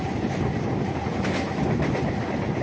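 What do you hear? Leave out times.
MEMU electric multiple-unit train running at speed, its wheels clattering over the rails, heard from the open doorway.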